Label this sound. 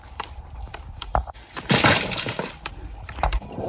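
firewood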